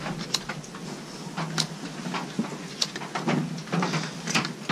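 Irregular sharp clicks, a couple a second, of a lighter being struck over the priming cup of an MSR Dragonfly liquid-fuel stove, until the priming fuel catches.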